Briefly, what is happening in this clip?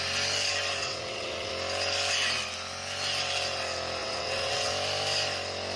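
Backpack brush cutter's four-stroke engine, a Chinese-made Honda GX35 copy, idling steadily.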